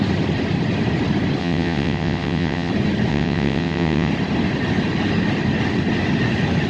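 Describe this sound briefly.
Freight train cars rolling past steadily: a continuous rumble and rattle of steel wheels on the rails, with a faint high ringing tone held over it.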